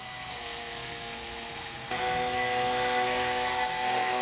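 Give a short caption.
Ansmann Lugano RC model runabout's Kyosho AP-29-type electric motor and drive shaft running with a steady whine.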